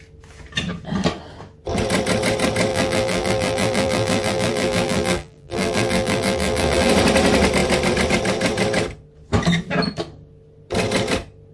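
Industrial sewing machine stitching through layered vinyl: two steady runs of rapid, even stitching about three and a half seconds each with a short pause between, then a few short bursts of a stitch or two near the end. A few light clicks come before the first run.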